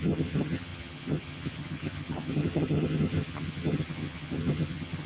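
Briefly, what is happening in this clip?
Wind buffeting the microphone in irregular gusts on a moving wooden river boat, over a low rumble and hiss of air and water.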